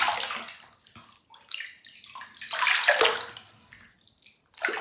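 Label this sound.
bath water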